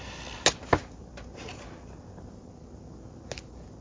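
Hands handling a roll of washi tape and paper on a notebook page: two short sharp clicks about a second in, then a fainter tick near the end, over quiet room tone.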